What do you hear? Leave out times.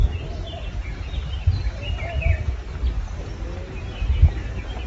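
Birds chirping and twittering in short calls, with a few lower curved calls among them, over a faint outdoor hush. Dull low bumps on the microphone break in now and then.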